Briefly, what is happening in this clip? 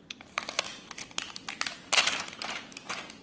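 Plastic packaging being pulled and peeled off a small metal first aid tin.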